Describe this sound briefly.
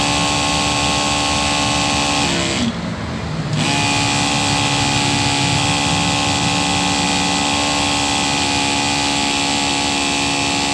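Electric pressure sprayer's pump motor running with a steady hum.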